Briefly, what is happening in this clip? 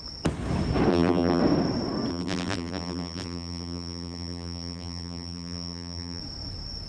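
Fireworks display.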